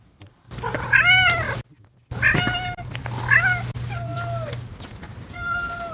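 Ginger tabby cat meowing at close range, about five meows. The first arches up and down, and the later ones are drawn out and fall in pitch, the last being the longest.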